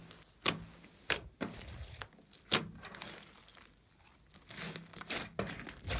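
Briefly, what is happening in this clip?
Glossy slime mixed with small beads being stretched, folded and pressed by hand: sticky crackling and popping in bursts, with short quiet gaps between handlings.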